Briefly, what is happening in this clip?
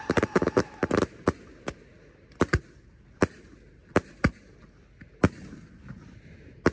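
Multi-shot consumer firework cake firing.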